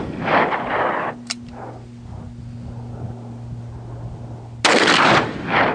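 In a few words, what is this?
revolver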